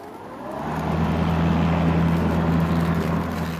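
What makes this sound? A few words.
lawn mower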